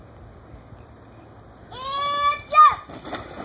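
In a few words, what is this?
pool splash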